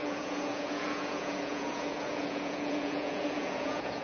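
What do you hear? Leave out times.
Steady hum and noise inside a Vande Bharat train coach.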